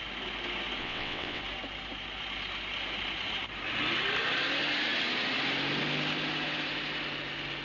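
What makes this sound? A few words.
car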